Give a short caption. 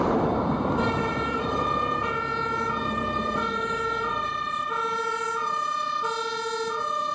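Fire engine two-tone siren (German Martinshorn) over road traffic and engine noise.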